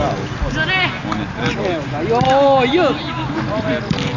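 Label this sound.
football kick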